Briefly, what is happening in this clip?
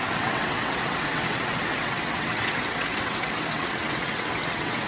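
Several Märklin H0 model trains running at once on metal M-track.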